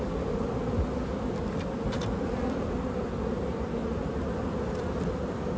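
Steady hum of a honeybee colony buzzing over the exposed frames of an open brood box.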